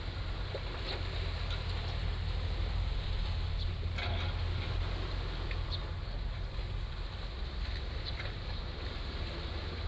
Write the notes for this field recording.
On the coast, Sound of the waves, Traffic Sound, Birds singing, Excavators, Aircraft flying through